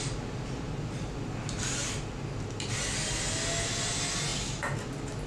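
Screwdriver working the screws of a small sheet-metal access door at the bottom of a vending machine's back panel: metal scraping and rubbing, with short scrapes near the start and about two seconds in, then a longer steady scrape from about three seconds in to near five.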